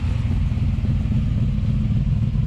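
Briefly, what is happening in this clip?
565-cubic-inch big-block Chevrolet V8 idling steadily, a loud, deep pulsing run that holds even throughout.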